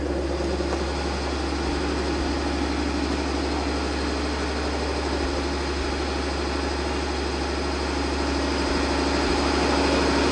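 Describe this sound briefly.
EF65 electric locomotive standing still, its auxiliary machinery giving a steady hum with a few constant whining tones.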